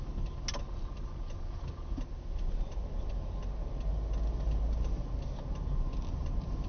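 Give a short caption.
Car driving along a paved road, heard from inside the cabin: a steady low rumble of engine and tyres, with a thin steady whine and a few sharp clicks.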